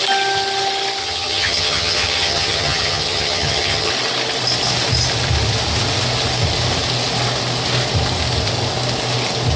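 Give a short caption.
Frozen stir-fry vegetables going into hot sesame oil in a wok and sizzling steadily.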